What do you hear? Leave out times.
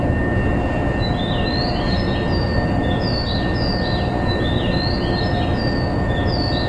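Tobu 800 series electric train standing at the platform, its on-board equipment running with a steady hum and a thin high whine, heard from the cab.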